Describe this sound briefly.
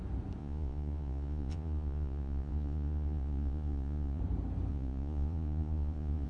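Road noise heard from inside a car's cabin while driving at highway speed: a steady low rumble of tyres and engine.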